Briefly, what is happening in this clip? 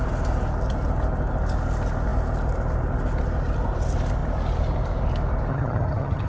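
Steady low rumbling noise.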